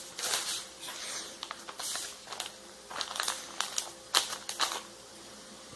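Thin plastic film crinkling as it is laid over a round cake pan and smoothed down by hand: a series of faint, short crackles.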